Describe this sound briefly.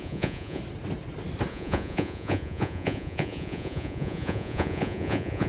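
A diesel HST passing at speed: its wheels click rapidly and regularly over rail joints as the Mark 3 coaches go by.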